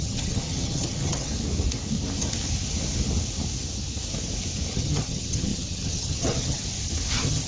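Wood and charcoal fire burning in a grill under meat on the grate: a steady high hiss with scattered sharp crackles and pops, over a low rumble.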